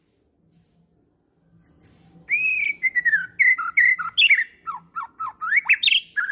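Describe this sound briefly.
White-rumped shama (murai batu) singing loud, rapid phrases of sliding whistles and chattering notes.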